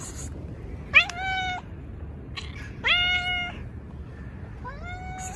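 A cat meowing three times, about two seconds apart, each call rising in pitch and then holding.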